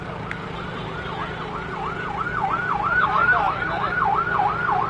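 A warbling siren whose pitch rises and falls quickly, about three times a second. It comes in faintly about a second in and grows louder, over a steady low hum.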